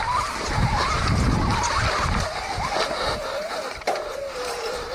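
Santa Cruz Bullit e-mountain bike being ridden: its mid-drive motor whines, the pitch wavering up and down as the rider pedals, over a low rumble of tyres and wind on the microphone. A sharp knock comes about four seconds in.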